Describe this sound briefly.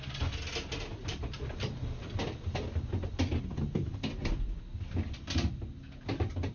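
Ten-seat Doppelmayr detachable gondola cabin riding with a low rumble, rattling and knocking irregularly.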